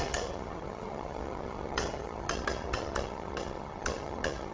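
Pen tip tapping and clicking against the glass of an interactive touchscreen board while handwriting: about a dozen sharp, irregular ticks, most of them in the second half, over a steady low hum.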